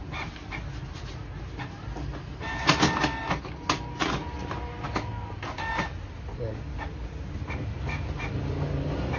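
Canon MP237 inkjet printer printing, its motors running steadily, with a run of clicks and a brief steady whine between about three and six seconds in. It is printing on after its ink-out error was overridden with the Stop/Reset button.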